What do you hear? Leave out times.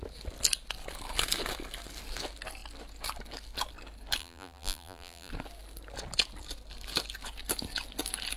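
Crunching bites and chewing of a crispy pan-fried flatbread with a meat filling, with the crisp crust crackling as it is torn apart by hand. Dense, irregular crunches and crackles with no pauses.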